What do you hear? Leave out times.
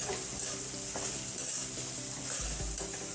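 Chopped onions with peanuts and green chillies sizzling in hot oil in a metal kadhai.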